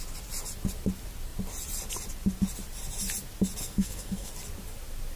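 Whiteboard marker writing on a whiteboard: faint, short scratchy strokes of the felt tip across the board, with a few soft taps.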